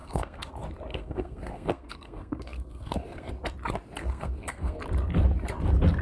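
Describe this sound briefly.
Close-miked crunching and chewing of crisp green guava slices, with many sharp bites and crunches throughout.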